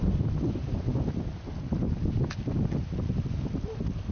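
Wind buffeting the microphone in a low, uneven rumble, over a steady high-pitched chirring of insects in the grass. A faint click about two and a half seconds in.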